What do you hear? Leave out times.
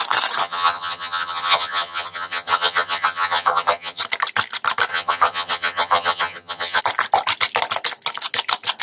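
Raw eggs being beaten by hand in an enamel bowl.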